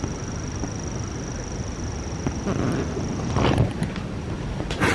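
A continuous high-pitched reeling trill at night, an unknown insect-like call, which stops about three and a half seconds in. Rustling and a few sharp knocks follow from handling the camera.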